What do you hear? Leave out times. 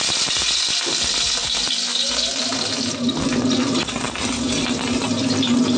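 Chopped aromatics hitting hot oil in a wok: a loud sizzle starts suddenly and carries on as they fry, with the clicks and scrapes of a wooden spatula stirring them in the pan.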